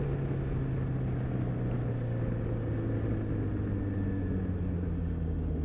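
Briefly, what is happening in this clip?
Motorcycle engine running while riding.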